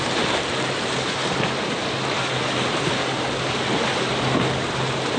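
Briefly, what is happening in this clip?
Choppy surf and wash, with wind on the microphone, under the steady low drone of a Boston Whaler 420 Outrage's outboard engines as the boat runs through the inlet waves.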